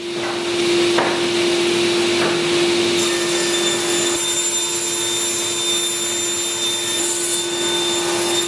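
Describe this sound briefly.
Hardwood end-grain cutting board blanks set down and shifted together on a bench: a string of light, irregular wooden clacks.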